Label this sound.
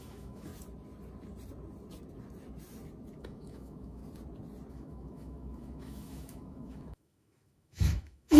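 voice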